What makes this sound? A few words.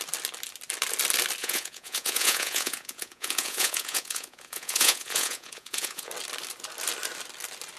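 plastic bag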